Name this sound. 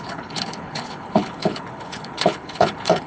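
ratchet wrench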